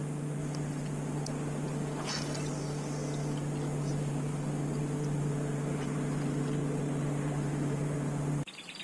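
Steady low mechanical hum from a small motor, even in pitch, that cuts off suddenly about eight and a half seconds in, with one short sharp sound near two and a half seconds in.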